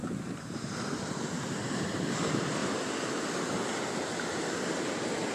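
Ocean surf: small waves breaking and washing up the beach in a steady rushing noise.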